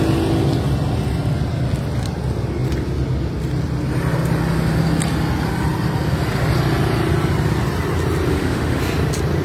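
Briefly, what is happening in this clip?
Motor vehicle engine noise.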